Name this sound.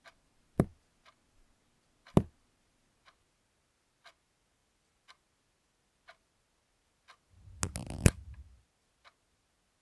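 clock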